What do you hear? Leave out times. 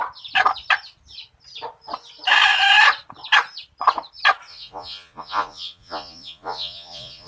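Native village chickens calling in a coop.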